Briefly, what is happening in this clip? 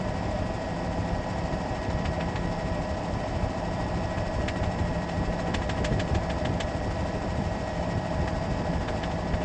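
Helicopter engine and rotor noise: a steady drone with a constant whine over a broad rumble.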